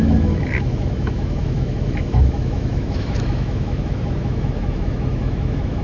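Low, steady rumble of a vehicle running, heard from inside the cab with the window open, with a dull thump about two seconds in.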